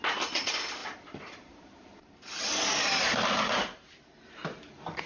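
Hand tools clatter briefly, then a cordless drill runs for about a second and a half, rising in pitch as it spins up, before stopping about four seconds in.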